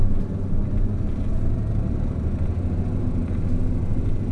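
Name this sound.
bus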